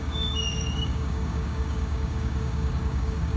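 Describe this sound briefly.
Putzmeister SIKA PM 500-PC shotcrete machine running with a steady low drone and hum.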